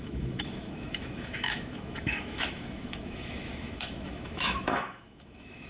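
Chef's knife working under the thick bark of a cassava root, a string of short scrapes and clicks as the shell-like peel is pried off. About five seconds in comes a louder clack of the metal knife set down on a wooden cutting board.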